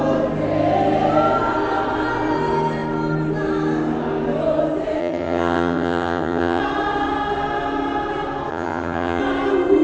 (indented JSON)
{
  "title": "Park Lane, Harare, Zimbabwe - City Presbyterian Church Harare",
  "date": "2012-10-04 18:40:00",
  "description": "Its almost 7 and I’m rushing for my combi taxi on the other side of Harare Gardens… as I turn the corner into Park Lane, past the National Gallery, gospel sounds are filling the street. All windows and doors are open on the building opposite the hotel… I linger and listen… and I’m not the only one…",
  "latitude": "-17.83",
  "longitude": "31.05",
  "altitude": "1487",
  "timezone": "Africa/Harare"
}